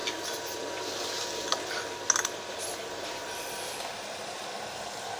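Electric nut-grinding mill running steadily as it grinds peanuts, sesame and flaxseed into a paste, with a few sharp clicks about two seconds in.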